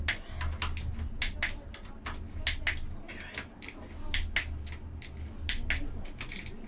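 Ratchet wrench clicking, two or three sharp clicks half a second in uneven runs, as bolts at the rear of a marine diesel are tightened in turn.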